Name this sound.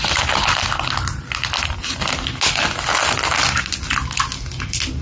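plastic wrapper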